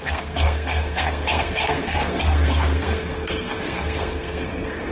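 Flat metal spoon stirring and scraping wheat flour roasting in ghee around a metal kadai, in quick even strokes several times a second. Two sharper metal clinks ring out in the second half.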